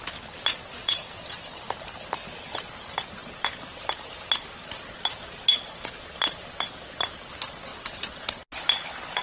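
A pestle pounding in a small mortar, a steady run of sharp clinks at about two to three strokes a second.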